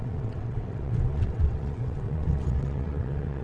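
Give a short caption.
A car running: a steady low rumble with no speech over it.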